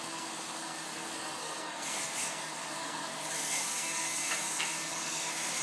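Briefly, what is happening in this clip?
Pneumatic spray gun hissing in repeated bursts as finish is sprayed onto wood.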